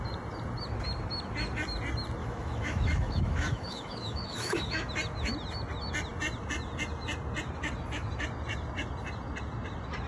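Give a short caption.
A brood of ducklings and their mother duck calling: a rapid run of short, high, falling peeps with quacking among them.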